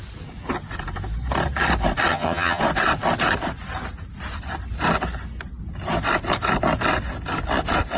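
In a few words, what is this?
knife saw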